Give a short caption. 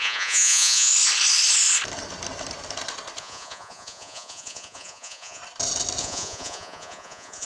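Wooden knife-handle scale being ground against a spinning abrasive disc on a homemade disc sander.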